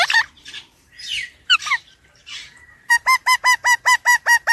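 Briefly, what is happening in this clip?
Rose-ringed parakeet (Indian ringneck) calling: chattering and short chirps, broken by a few loud shrill screeches.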